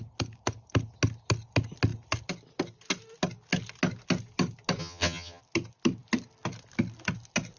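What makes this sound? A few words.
digging tool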